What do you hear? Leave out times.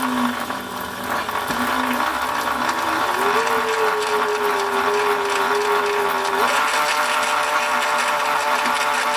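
Zero MX electric motorcycle's motor driving the chain and rear sprocket with the wheel off the ground, a whine together with chain whir. It speeds up and slows down several times.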